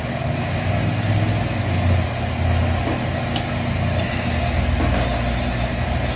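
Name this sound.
mechanical hum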